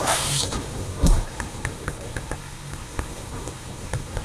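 Stylus tip clicking and tapping on a tablet screen while handwriting, a few faint clicks a second, over a faint low hum.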